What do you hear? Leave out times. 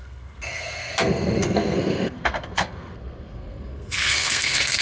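Chicken thighs and a butter pan sauce sizzling in a cast iron skillet over a camp stove.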